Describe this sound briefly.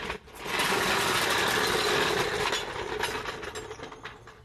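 Red steel floor jack rattling in loud, uneven bursts as it is rolled over an asphalt driveway into position.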